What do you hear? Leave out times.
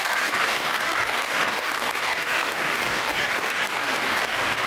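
Audience applauding, steady clapping throughout.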